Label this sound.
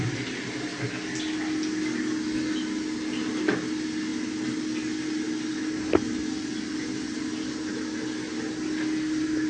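water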